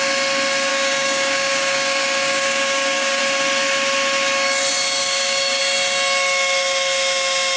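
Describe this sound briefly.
High-pitched whine of a homemade CNC's brushless spindle: a Turnigy P2627L RC outrunner motor driving a Foredom handpiece, engraving a plastic phone case.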